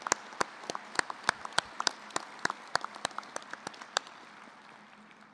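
Audience applauding, with one person's louder, sharper claps close to the microphone standing out about three times a second. The clapping dies away over the last second or so.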